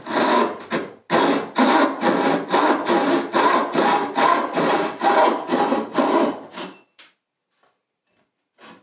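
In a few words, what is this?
hand saw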